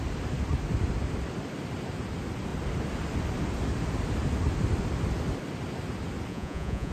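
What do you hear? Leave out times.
Loud, steady rush of a large waterfall: falling water and spray making an even, unbroken roar with a heavy low end.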